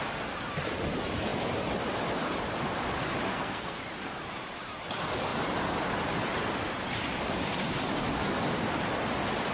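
Ocean waves washing in a steady rush that eases off about four seconds in and swells again.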